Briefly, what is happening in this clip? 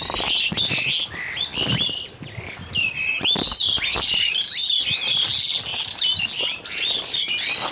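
Birds chirping and calling: many quick, rising and falling whistled notes overlapping one another, with occasional sharp knocks and clicks.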